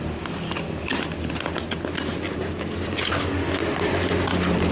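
Cardboard box being handled and its top flap pulled open: a string of sharp clicks and scrapes of cardboard, the loudest about a second in, over a low steady hum.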